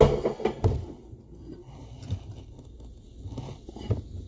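Handling noises of hard plastic card cases on a tabletop: a sharp knock about a quarter second in, a second one near the one-second mark, then light clicks and rustles as the cases are moved.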